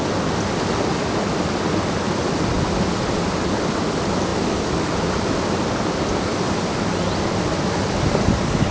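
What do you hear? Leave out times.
Steady rushing of a small creek waterfall spilling over a low rock ledge.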